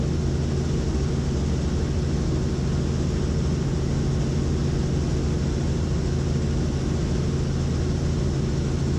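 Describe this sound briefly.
Helicopter rotor and engine running in steady flight: a loud, unchanging low drone with several steady hum tones and a hiss above them.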